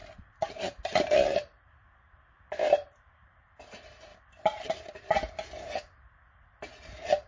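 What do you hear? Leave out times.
A metal spoon clinking and scraping against a can and a glass baking dish as cherry pie filling is scooped out, in short separate clatters with brief ringing.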